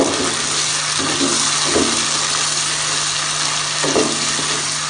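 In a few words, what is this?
frying food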